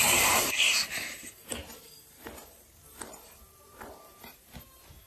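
Bun dough being rolled into a log by hand on a floured wooden board, then a cleaver chopping it into pieces, with a string of light knocks as the blade meets the board, about two a second.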